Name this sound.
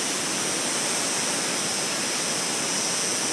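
wind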